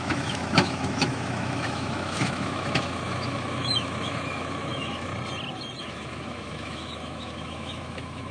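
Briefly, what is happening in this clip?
Sonalika DI 745 tractor's diesel engine running steadily while pulling a heavily loaded trailer.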